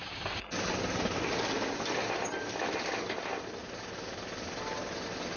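Heavy machinery running with a rapid, steady rattle, as a crane hoists a bronze statue on chains. The noise cuts out for an instant less than half a second in and comes back louder.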